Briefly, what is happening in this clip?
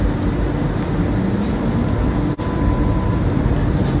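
Tram running along street track, heard from on board.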